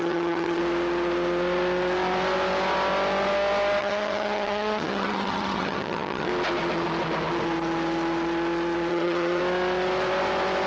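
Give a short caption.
Race truck engine heard from inside the cab, running at racing speed. Its pitch climbs steadily under full throttle down each straight.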